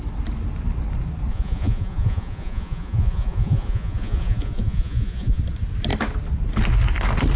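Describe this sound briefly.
Low wind rumble on the microphone.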